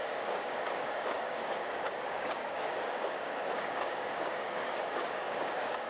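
Steady running noise of an EMD MP15DC diesel locomotive, with its 12-cylinder 645 engine, rolling along under way, with a few faint, irregular clicks of the wheels over the rail joints.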